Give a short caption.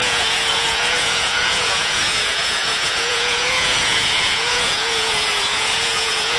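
Handheld electric power tool working the wood of a tree stump, its motor pitch dipping and recovering as it is pressed into the wood.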